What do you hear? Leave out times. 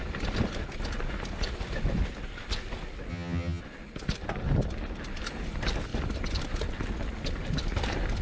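Canyon Torque full-suspension mountain bike descending a rocky dirt singletrack: steady wind rumble on the camera microphone, knobby tyres rolling over dirt and stones, and frequent knocks and rattles from the bike's chain, suspension and frame over roots and rocks.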